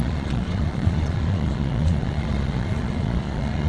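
Steady low background rumble, with a few faint light clicks as the short shifter assembly is handled and turned over.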